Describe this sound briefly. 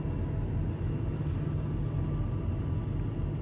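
Steady low drone of idling diesel truck engines.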